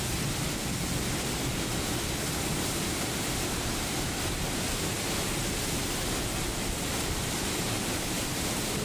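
Violent storm wind and heavy rain: a loud, steady rush of noise with wind buffeting the microphone.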